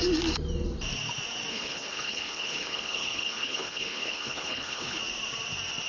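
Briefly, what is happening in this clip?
Forest insect chorus: a steady, high-pitched drone at several pitches.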